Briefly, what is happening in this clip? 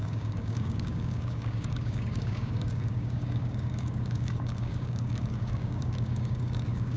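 Steady low engine drone. Over it come faint ticks from a spinning reel being cranked in on a small hooked fish.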